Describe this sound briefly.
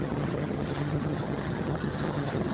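Sea waves breaking and foam washing up the shore, with wind buffeting the microphone; a steady, dense rush with no clear pauses between waves.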